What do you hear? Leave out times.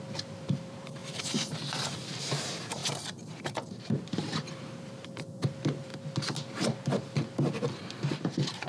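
Book pages being folded by hand: paper rustling and sliding, with irregular taps and rubs as a thin metal ruler is laid against the page and a bone folder creases each fold.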